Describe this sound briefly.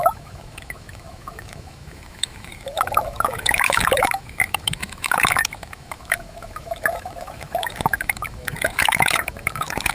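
Water gurgling and sloshing against a GoPro camera's waterproof housing held underwater, with scattered sharp clicks and knocks coming at irregular intervals.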